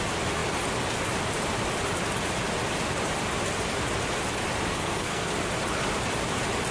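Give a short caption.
Heavy rain falling steadily on leaves, trees and a concrete building: a dense, even hiss with scattered sharp drop hits.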